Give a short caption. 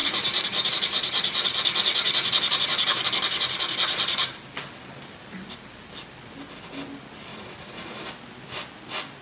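Felt-tip marker rubbing and scratching on paper as a black area is filled in with back-and-forth strokes.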